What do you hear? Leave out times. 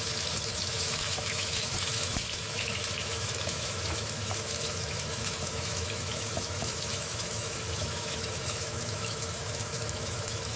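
Sliced onions sizzling steadily in hot oil in a frying pan as they brown.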